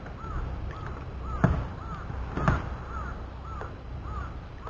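Short, repeated arched bird calls, roughly two a second, over a low wash of wind and water. Two sharp knocks, about one and a half and two and a half seconds in, are the loudest sounds.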